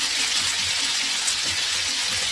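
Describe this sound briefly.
Sliced sausage, carrots, onion and garlic sizzling in oil in a wok, a steady frying hiss, stirred with a silicone spatula that scrapes and taps against the pan now and then.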